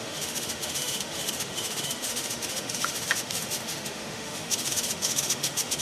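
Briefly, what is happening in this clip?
A thin metal blade scraping between the tube ends of a truck radiator's header plate, clearing crusted grime.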